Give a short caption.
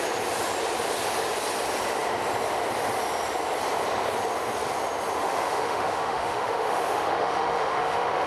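Coupled E5 Hayabusa and E6 Komachi Shinkansen train pulling out of the platform and gathering speed past the listener. It makes a continuous rushing of wheels and running gear.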